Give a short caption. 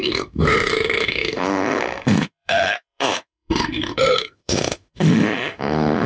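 Comic text-message ringtone: a rapid string of short burp-like noises, each cut off abruptly.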